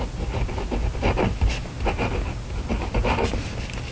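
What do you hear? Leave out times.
Extra-fine steel nib of a Kaweco Collection fountain pen scratching across paper as words are written, in short irregular strokes over a low steady hum.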